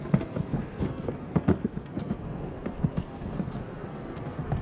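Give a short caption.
Fishing kayak being moved across the water: a steady wash of water and wind noise.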